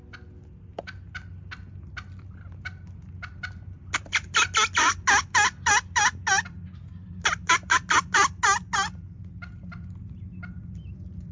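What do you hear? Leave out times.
Hen turkey yelping: four loud runs of about eight to ten rapid yelps each, with softer scattered calls in between.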